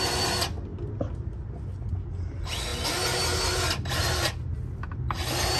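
Cordless battery-powered grease gun motor running in three short bursts as grease is pumped through its hose: at the start, in the middle, and again near the end.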